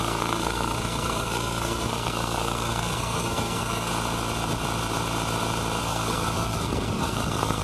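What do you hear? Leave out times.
Kawasaki W800 Cafe's air-cooled, 360-degree-crank vertical-twin engine and exhaust, heard close up while riding at a steady pace.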